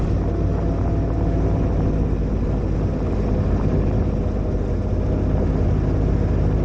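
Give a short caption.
Utility vehicle's engine running steadily while it drives along a dirt track.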